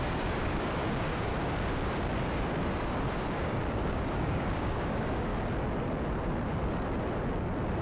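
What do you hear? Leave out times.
Wind rush buffeting a camera mounted low on a riding Honda Magna VF750C motorcycle, with its V4 engine running under it at speed.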